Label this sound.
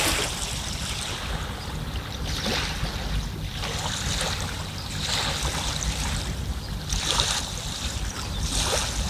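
water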